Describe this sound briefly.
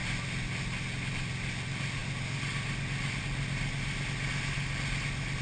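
Motorboat engine running steadily at speed while towing a tube, over the rush of its churning wake.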